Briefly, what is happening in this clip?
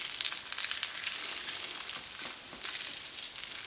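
Irregular crinkly rubbing strokes of a soft sponge wiped and pressed close to the microphone.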